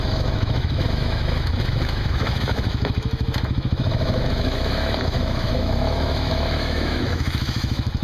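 Honda Rincon ATV's single-cylinder engine running under throttle through shallow mud and water, a steady pulsing rumble that eases off briefly about three seconds in and again near eight seconds.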